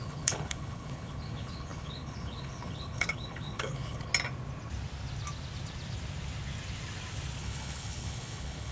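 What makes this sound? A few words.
pouring water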